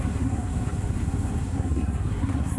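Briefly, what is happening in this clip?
An engine or motor running at idle, unseen: a steady low drone with a fast, even throb.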